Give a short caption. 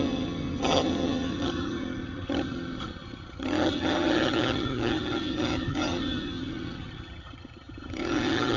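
Yamaha TT-R125 trail bike's small four-stroke single, with an FMF exhaust, revving up and easing off over and over as it is ridden over dirt.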